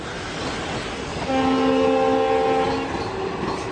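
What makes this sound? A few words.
train horn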